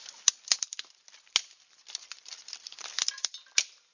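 Dry twigs snapped by hand: a series of sharp cracks, irregularly spaced, with rustling of leafy stems between them.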